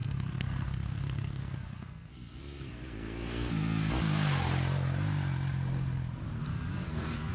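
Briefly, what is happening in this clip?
Dirt bike engines revving as several riders pass close by one after another, each engine note climbing and dropping as it goes past.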